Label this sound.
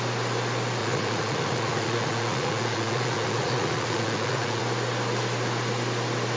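machine motor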